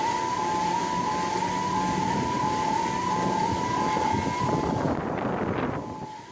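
Two-tone warning alarm sounding, alternating quickly between a high and a low note over steady loud background noise, typical of heavy lifting gear in a shipyard. It stops about four and a half seconds in.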